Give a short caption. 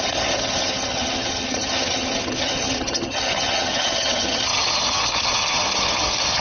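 Arc welding: a steady, dense crackle and sizzle as a weld bead is run over earlier tack welds.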